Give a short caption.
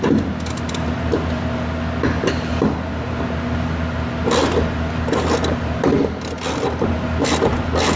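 Hand ratchet working on a car's seat-belt anchor bolts: irregular clicks and short runs of metal knocks, over a steady low hum.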